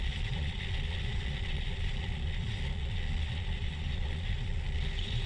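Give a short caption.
Motor cruiser's engine running steadily under way, a low drone with a rushing hiss of water and wind over the hull.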